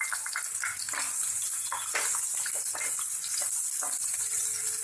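Sliced onions sizzling in hot oil in a wok, with repeated scraping strokes of a wooden spatula stirring them against the pan.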